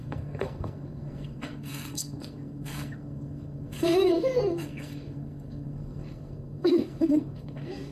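Short wordless vocal sounds from a young girl: one about three and a half seconds in and a louder, shorter one about six and a half seconds in. A few light clicks fall in between, over a faint steady hum.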